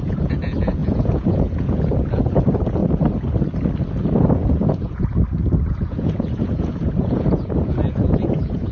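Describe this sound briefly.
Wind buffeting the microphone on an open river raft.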